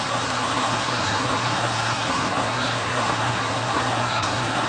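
GMC 4x4 pickup's engine idling steadily, with an even, unchanging hum.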